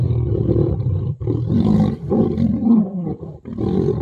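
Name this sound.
lion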